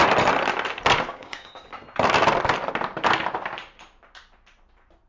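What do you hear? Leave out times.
A stacked pyramid of wooden door cores cut by 2 1/8-inch hole saws collapsing onto a workbench: a loud clatter of wooden plugs knocking against each other and the bench.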